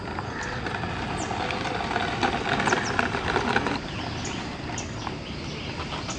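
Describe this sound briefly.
Small electric gear motor of a cardboard RC tractor whirring as it tows a trolley over asphalt, with brief high bird chirps scattered over it.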